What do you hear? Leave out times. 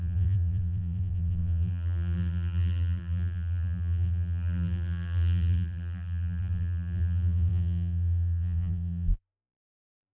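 Snowmobile engine running steadily under way, heard from on board behind the windshield.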